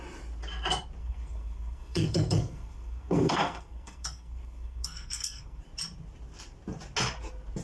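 Steel hand tools clinking and clattering as they are picked up from and set down on a workbench, then fitted together: a string of sharp metallic clinks, the loudest about three seconds in.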